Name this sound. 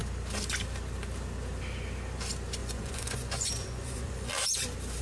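beehive frame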